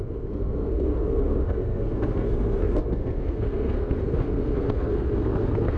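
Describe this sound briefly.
Wind rushing over a bicycle-mounted camera's microphone while riding at racing speed: a loud, steady, unbroken rush, heaviest in the low end.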